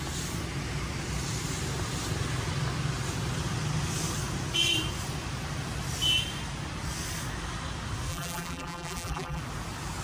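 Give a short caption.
Street traffic of motorbikes and cars passing.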